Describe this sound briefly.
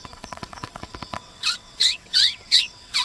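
Jungle ambience of bird chirps, with runs of quick chirps that fall in pitch.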